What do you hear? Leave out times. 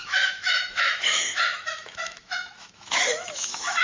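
A woman laughing loudly in two long fits.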